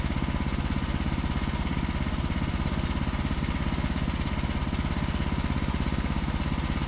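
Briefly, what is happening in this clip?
Wood-Mizer LT15 portable sawmill's gas engine running steadily at an even speed, the saw head parked and not cutting.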